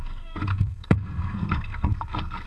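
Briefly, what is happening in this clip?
Kayak paddling heard muffled through a waterproof camera case on a chest strap: a loud, uneven low rumble of water and wind, with frequent knocks and clicks as the paddles work.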